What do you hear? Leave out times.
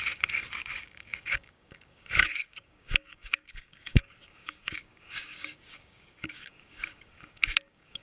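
Dry grass, twigs and leaves rustling and scraping against a GoPro Session camera worn by a walking cat, in irregular spells with scattered sharp ticks and knocks.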